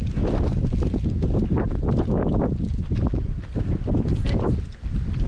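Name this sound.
wind noise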